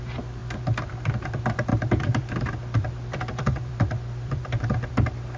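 Typing on a computer keyboard: a run of quick, irregular key clicks starting about half a second in and stopping shortly before the end, over a steady low hum.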